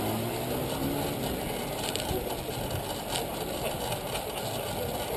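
City traffic heard from a moving bicycle: car engines running close by over a steady road rumble, with one vehicle passing near the start, its pitch falling as it goes by.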